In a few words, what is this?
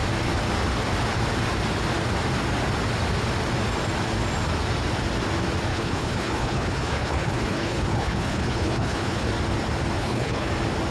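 ambient noise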